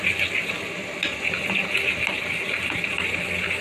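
A steel spoon stirring a thin gram-flour and water batter in a steel bowl, a steady scraping swish with a few sharp clinks of the spoon against the bowl.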